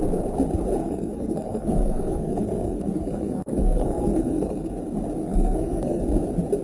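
Steady low gurgling rush of water circulating in a nano reef aquarium, with low thumps about every two seconds.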